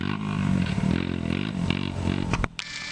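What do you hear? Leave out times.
Honda TRX250EX sport quad's single-cylinder four-stroke engine, fitted with a Wiseco piston, revving up and down as it is ridden hard, its pitch rising and falling with the throttle. The sound breaks off briefly several times.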